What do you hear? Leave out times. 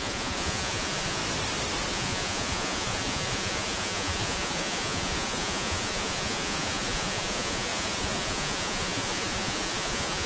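Loud, even static hiss like white noise that never changes. It shows no engine rhythm or pump beat.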